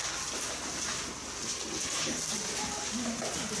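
Thin Bible pages being turned by hand at a lectern: soft rustles and light paper ticks, with a faint low murmur in the second half.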